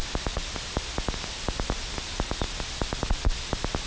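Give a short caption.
Irregular low thumps and crackles over a faint low rumble.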